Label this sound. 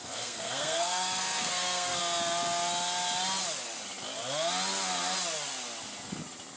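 chainsaw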